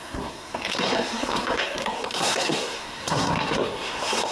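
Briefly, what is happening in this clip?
Plastic car bumper cover being handled by hand.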